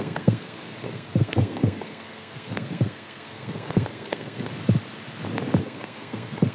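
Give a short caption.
Heartbeat.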